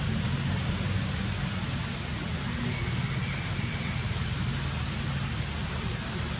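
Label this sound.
insects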